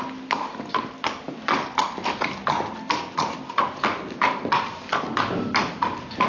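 A horse's hooves clip-clopping on a concrete stable aisle as it is led at a walk, a steady run of sharp knocks about three a second.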